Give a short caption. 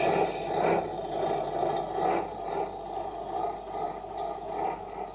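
Remote-control Mercedes Actros 6x6 truck model's sound unit: a steady engine-like noise.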